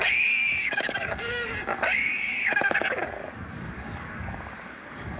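Wandering albatrosses calling during a courtship dance: two loud, drawn-out calls about a second apart, each rising and then falling in pitch. Rapid clicking follows the second call, then the calling dies down.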